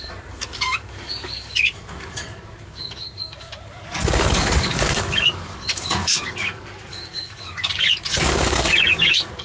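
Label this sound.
budgerigar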